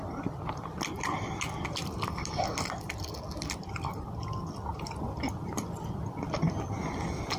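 Close-miked wet chewing and biting of a mouthful of fish curry and rice, with frequent sharp lip and teeth clicks, a few louder ones near the end.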